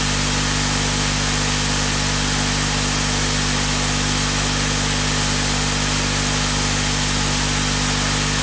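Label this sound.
hiss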